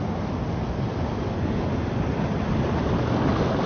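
Sea surf washing in, a steady rush of noise that swells a little toward the end, with wind buffeting the microphone.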